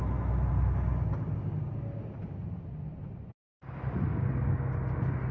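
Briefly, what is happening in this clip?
Truck engine running with a steady low rumble as the truck moves slowly, heard from inside the cab.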